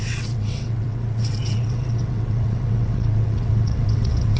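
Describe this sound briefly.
Steady low hum.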